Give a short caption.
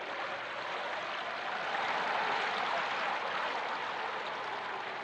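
Steady rushing of wind and choppy harbor water, swelling and easing slowly, with a hollow tone that drifts up and down in it.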